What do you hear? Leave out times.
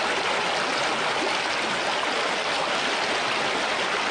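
Shallow mountain stream rushing and splashing over rocks and stones: a steady, even water hiss that doesn't change.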